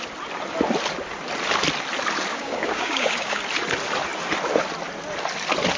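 Shallow muddy water sloshing and splashing irregularly as a person wades and gropes through it by hand.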